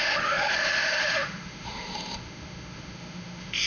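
Small hobby electric motors on an Arduino motor-shield test rig, running steadily with a faint mechanical sound and a light tone. The sound stops about one and a half seconds in, and after a near-silent gap a higher-pitched motor sound starts just before the end.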